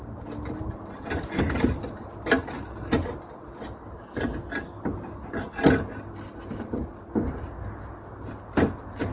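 Clay roof tiles being handled and set back in place: irregular sharp knocks and scrapes of tile on tile, the loudest near the end.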